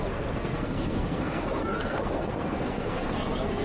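Military helicopter rotors beating steadily overhead, with spectators' voices over them.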